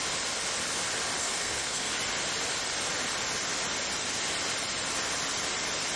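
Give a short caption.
Shearing handpiece on a motor-and-drive-shaft shearing plant running steadily as the belly wool is shorn off a lamb: an even, loud hiss-like noise with no clear pitch.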